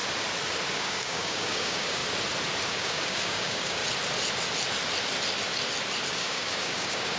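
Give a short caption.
Fast-flowing river water rushing steadily, an even, unbroken wash of noise.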